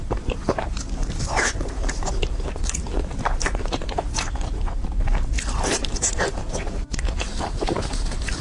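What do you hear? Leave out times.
Soft glutinous rice cakes being bitten and chewed, with many short, wet mouth sounds and lip smacks throughout, over a steady low hum.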